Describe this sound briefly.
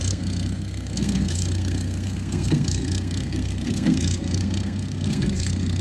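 Kubota L5018 tractor's diesel engine running steadily while pulling a Jones square baler, with frequent sharp knocks and rattles from the baler at work.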